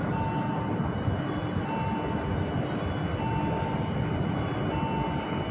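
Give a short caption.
Tobu 10030 series electric train approaching and pulling into the station.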